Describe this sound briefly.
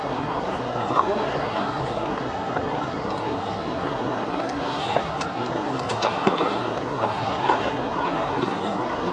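Shallow river water rushing steadily over rocks, with a few brief sharp sounds.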